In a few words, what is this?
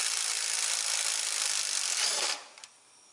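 cordless drill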